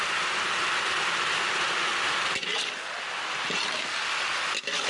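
Thin-cut potatoes sizzling steadily in hot mustard oil in a large metal karahi, with three sharp clicks of a metal spatula striking and scraping the pan about a second apart.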